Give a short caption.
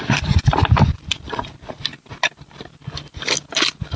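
A red onion being peeled and cut with a knife on a wooden chopping board: irregular crisp crunches and crackles as the blade works through the onion, with short clicks.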